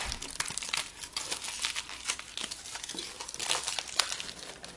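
Aluminium foil wrapped around a soup cup crinkling and crackling as it is handled, in an irregular run of small crackles.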